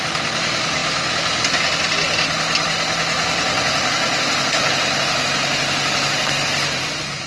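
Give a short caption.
Chiến Thắng light truck's turbodiesel engine running steadily under load as the truck climbs a steep muddy track.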